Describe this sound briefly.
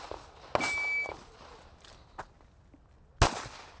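Shot timer's start beep, one short steady high tone.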